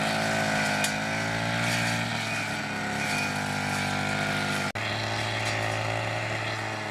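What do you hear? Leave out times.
A small engine running steadily, its pitch gently rising and falling.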